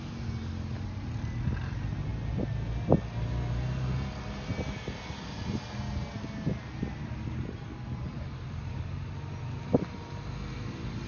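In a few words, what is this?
car engine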